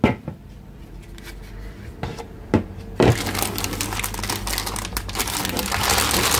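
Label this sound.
plastic bag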